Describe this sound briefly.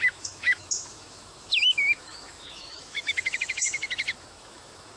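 Songbirds chirping and singing in short, varied phrases separated by pauses, with some rising whistles and a quick trill.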